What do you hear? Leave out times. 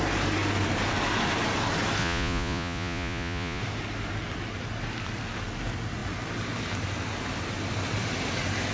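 Steady hiss of rain falling on a wet street, with the swish of car tyres on the wet road.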